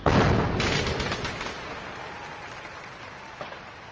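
Fireworks: one loud bang about a quarter second in, then a quick run of crackles that fades away over the next couple of seconds.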